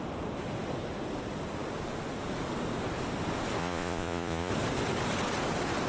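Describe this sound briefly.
Ocean surf.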